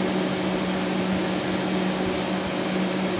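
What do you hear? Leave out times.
Panasonic CS-YN9TKJ split air conditioner indoor unit running with a steady hum and rushing air.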